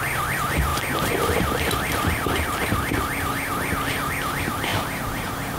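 Car alarm sounding as the car is being stolen: a warbling tone that sweeps up and down about four times a second, dying away near the end. A few light knocks sound under it in the first half.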